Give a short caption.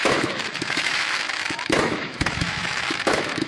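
Aerial fireworks bursting: a run of sharp bangs, several coming close together, over continuous crackling.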